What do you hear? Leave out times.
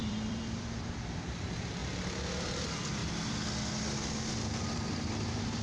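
City street traffic heard from a moving vehicle: a steady rumble of engines and tyres with a constant low hum.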